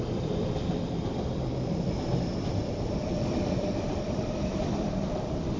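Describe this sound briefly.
MTR East Rail Line electric multiple-unit train pulling out of a station and running past along the platform: a steady rumble of wheels on rail, with motor whine that slowly rises in pitch as it gathers speed.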